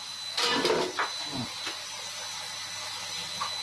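Tofu and vegetables sizzling steadily in a hot frying pan as they are stir-fried, with a few short clatters of the utensil against the pan about a second in.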